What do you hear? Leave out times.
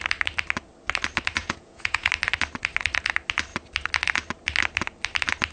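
Rapid typing on a QwertyKeys QK100 gasket-mount mechanical keyboard with lubed, filmed Punkshoo x Gateron Root Beer Float switches on a POM plate.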